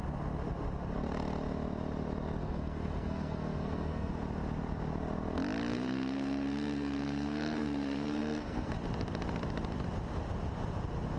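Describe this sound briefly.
Honda CRF450 dirt bike's single-cylinder four-stroke engine running under way.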